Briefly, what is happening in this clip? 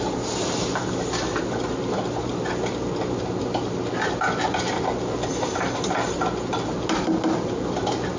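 A spoon stirring rice in a saucepan of boiling water, scraping and clinking against the pot in scattered knocks.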